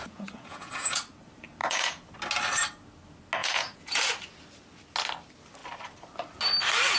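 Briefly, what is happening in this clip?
Steel twist drill bits clinking and rattling in a metal drill-bit index case as they are picked through, in a run of short metallic clatters with a ringing edge.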